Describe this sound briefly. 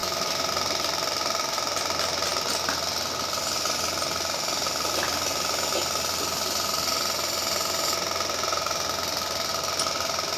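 Wood lathe running steadily with a constant motor hum while a hand-held chisel cuts into a spinning wooden spindle.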